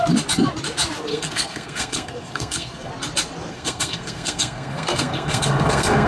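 Scattered light metallic clicks and taps as an air-conditioning hose and its fitting are handled and set in a hose-crimping machine. A sharp knock comes about four and a half seconds in, then a low steady hum builds near the end.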